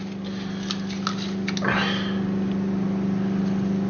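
Steady low hum, with a few faint clicks and a short soft rustle about two seconds in as tools are handled on the workbench.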